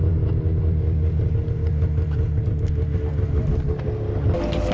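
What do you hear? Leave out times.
Snowmobile engine running steadily while it tows a sit-skier uphill on a rope.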